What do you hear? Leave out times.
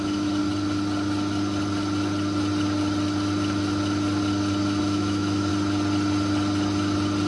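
Myford metal lathe running steadily while turning a bolt: a continuous hum from its electric motor and headstock drive, with one strong steady tone.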